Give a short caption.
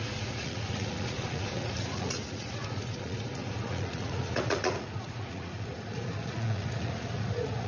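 Diced potatoes and pumpkin frying in oil in a metal kadai, sizzling steadily while a metal spatula stirs and scrapes them around the pan, with a few sharp knocks of the spatula against the pan.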